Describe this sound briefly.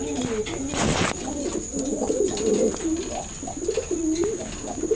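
Domestic pigeons cooing continuously, several birds overlapping in a steady low warbling.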